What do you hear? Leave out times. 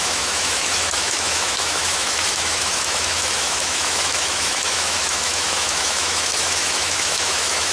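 Steady rain falling: an even hiss with scattered small ticks of drops.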